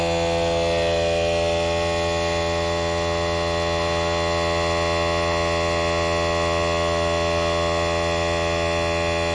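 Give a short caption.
A steady low hum with many evenly spaced overtones, holding one pitch and level.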